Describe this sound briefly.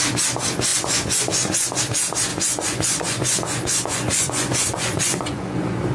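Latex punch balloon being inflated with an air pump.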